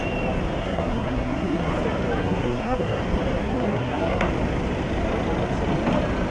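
Steady low rumble of a car engine running close by, with faint, indistinct voices over it.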